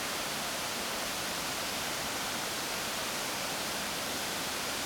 十分瀑布, New Taipei City - Waterfall
New Taipei City, Pingxi District, 13 November 2012